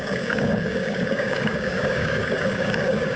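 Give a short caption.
Steady wind noise on a deck-mounted camera's microphone, mixed with water rushing and splashing along the hull of an RS Aero sailing dinghy sailing in a 15 to 17 knot breeze.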